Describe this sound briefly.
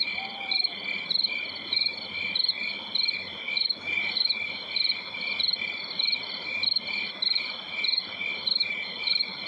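Crickets chirping at night.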